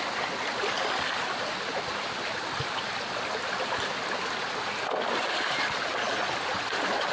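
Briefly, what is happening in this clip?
Shallow mountain stream running over rocks.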